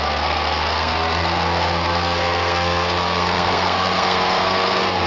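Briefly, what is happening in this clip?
Tourist boat's engine running loud and steady.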